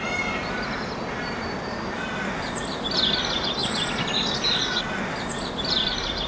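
Small songbirds chirping and twittering over a steady outdoor hiss, the calls coming thicker from about two and a half seconds in.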